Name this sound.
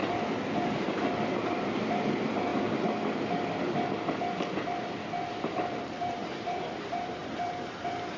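railroad crossing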